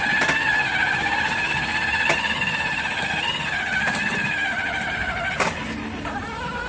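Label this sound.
toy motorcycle motor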